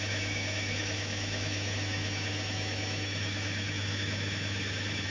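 Bandsaw running steadily with its blade cutting through a wooden block: an even whir over a constant motor hum.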